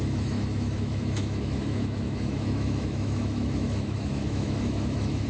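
Heavy lifting machinery's engine running steadily, a continuous low drone, with a faint tick about a second in.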